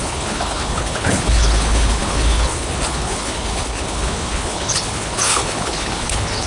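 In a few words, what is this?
outdoor ambience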